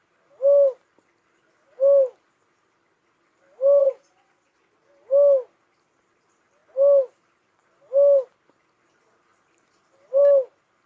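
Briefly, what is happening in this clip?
Philippine cuckoo-dove calling.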